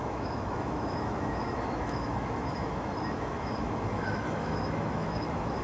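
Steady low background noise, with a faint high-pitched chirp repeating about twice a second throughout.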